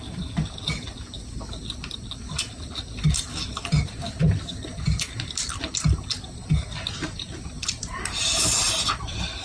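Close-miked chewing of vegetable chow mein noodles, soft and wet, with light clicks of a metal fork picking up food from a banana leaf. A short rushing sound comes about eight and a half seconds in.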